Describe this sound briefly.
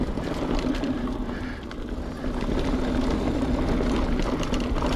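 Mountain bike being ridden along a trail: steady rolling tyre and wind noise with a low hum, and now and then a sharp click or rattle from the bike.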